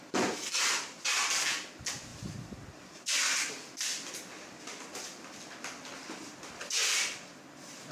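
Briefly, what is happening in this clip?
Flattened corrugated cardboard boxes and large paper sheets being slid, folded and pressed flat by hand, in irregular swishes and scrapes.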